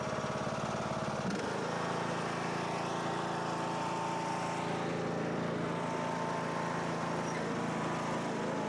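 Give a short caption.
John Deere D105 lawn tractor engine running steadily as the tractor is ridden over the lawn.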